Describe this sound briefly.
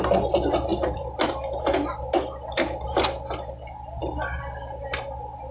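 Clicks and rattles of ribbon cables, connectors and circuit boards being handled inside an opened amplifier.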